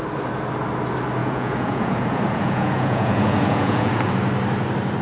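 A motor vehicle's engine hum as it drives past, growing louder to a peak about three and a half seconds in and then fading.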